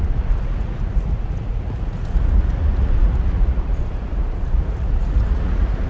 Mospalomas dunes, Gran Canaria, wind in brushes
San Bartolomé de Tirajana, Las Palmas, Spain, 29 January